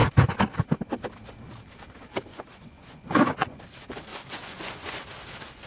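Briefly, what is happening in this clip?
Thin plastic sheeting rustling and crinkling in irregular bursts as it is spread and pulled over a car body.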